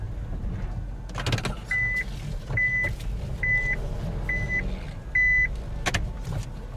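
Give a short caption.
Steady low engine and road rumble inside the cabin of a Honda Life JB5 kei car.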